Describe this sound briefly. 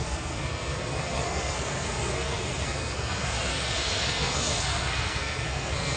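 Boeing 727 jet airliner running while standing on the apron: a steady jet rumble and hiss.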